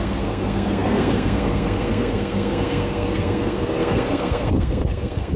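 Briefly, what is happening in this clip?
Steady low hum of a running EDM machine.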